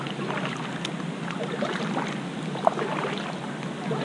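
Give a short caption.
Double-bladed kayak paddle dipping and pulling through calm lake water.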